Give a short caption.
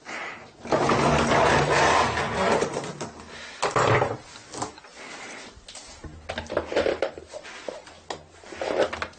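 Irregular knocks, scrapes and rustling as drain-cleaning gear and hoses are handled on a floor, with a few louder bangs. No steady machine is running.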